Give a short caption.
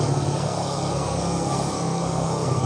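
Motorcycle engine running while riding, its pitch rising and falling with the throttle.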